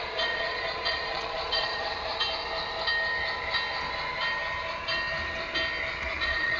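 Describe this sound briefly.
Factory sound decoder of a Broadway Limited Blueline HO scale EMD F7 diesel locomotive model, playing recorded diesel engine and air horn sounds through the model's built-in speaker as it climbs a grade. The sound runs steadily, with a short high tone repeating through most of the stretch.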